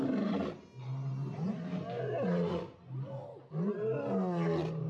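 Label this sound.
lion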